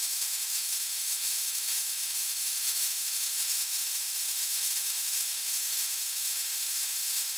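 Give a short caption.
Steady high-pitched electrical hiss from a high-voltage discharge setup.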